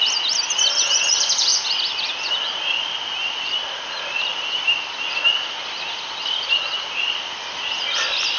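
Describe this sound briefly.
A dense chorus of frogs calling without a break, many fast high peeps overlapping, with a higher trill cutting in a few times.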